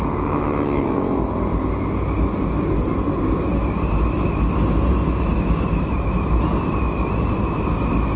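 Yamaha Vega ZR underbone motorcycle's small single-cylinder four-stroke engine running under way, mixed with wind on the microphone and road noise. The engine note rises about a second or two in as the bike picks up speed, then stays steady.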